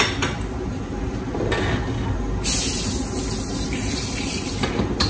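Water running from a tap for about two seconds, with a sharp click before it and a few knocks after.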